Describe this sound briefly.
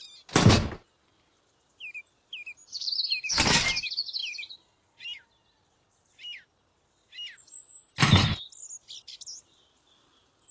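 Small birds chirping and trilling throughout, broken by handling noises of small model pieces: two longer rustling scrapes early on.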